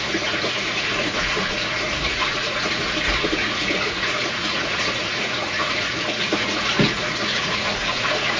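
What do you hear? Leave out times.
Aquarium filter return pouring hard into the tank, a steady rush of splashing, churning water. A few short knocks come through it.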